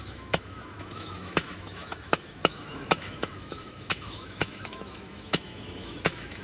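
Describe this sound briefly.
Knife blade knocking on a wooden log chopping block while a large tilapia is scaled and cut: about a dozen sharp, irregularly spaced knocks over a low, steady background.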